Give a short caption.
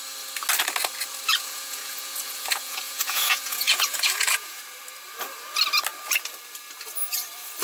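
Ceiling fan parts being handled and fitted to the ceiling mount: scattered clicks, knocks and rattles of the motor housing and a fan blade, in clusters.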